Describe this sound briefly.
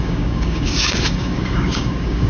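Pokémon trading cards flipped through by hand, one at a time: faint, irregularly spaced swishes and snaps as each card is slid off the front of the stack to the back.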